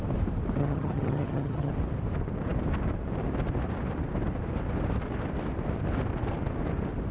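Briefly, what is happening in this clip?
Steady rumble of a Volkswagen Tiguan driving on a dirt road, tyre and road noise mixed with wind on the microphone, with a few faint clicks along the way.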